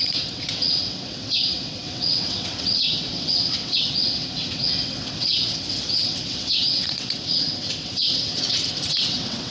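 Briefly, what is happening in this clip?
A cat chewing dry kibble, its small collar bell jingling in time with each chew.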